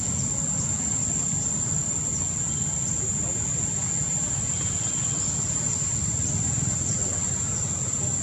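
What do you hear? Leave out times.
Steady high-pitched drone of forest insects with faint short chirps repeating, over a low background rumble.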